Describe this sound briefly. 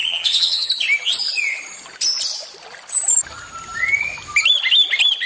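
Small songbirds singing a fast, varied string of sharp chirps, trills and whistled notes, phrase after phrase with short gaps between; some runs drop in pitch and others sweep up.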